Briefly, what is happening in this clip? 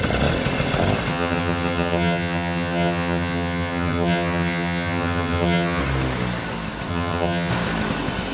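Vespa Super's two-stroke single-cylinder engine running with a freshly welded intake manifold and a newly trued crankshaft. It is revved in about seven short throttle blips.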